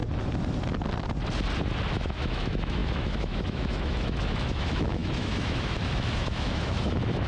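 Steady wind rushing over the microphone of a moving motorcycle, with the bike's running noise underneath.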